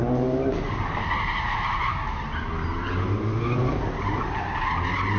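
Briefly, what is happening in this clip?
Volkswagen Golf GTI Clubsport S's turbocharged 2.0-litre four-cylinder engine driven hard around a tight cone course. It revs up and drops back again and again through gear changes and corners, with tyres squealing through the turns.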